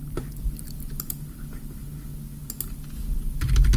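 Computer mouse and keyboard clicks, a few scattered single clicks and then a quicker run of taps near the end, over a faint steady low hum.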